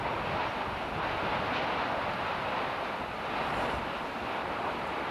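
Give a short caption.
Lava fountains spattering and churning at an erupting vent: a steady rushing noise full of quick crackles and splashes as molten lava bursts up and falls back.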